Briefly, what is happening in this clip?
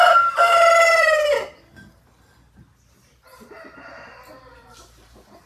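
Aseel roosters crowing: two long crows.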